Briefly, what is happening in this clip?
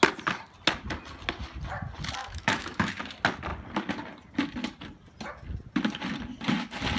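Black plastic plant pot being knocked and scraped about on brick paving as a boxer dog noses and paws at it.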